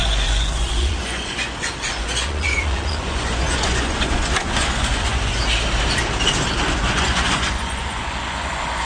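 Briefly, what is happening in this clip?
Heavy diesel trucks climbing a bridge incline close by, their engines pulling hard under load, with a steady rumble and tyre noise from the passing traffic.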